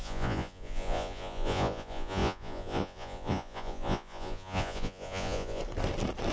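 Shaved ice dusted with matcha powder being bitten and chewed: a loud, dense run of irregular, crisp crunches.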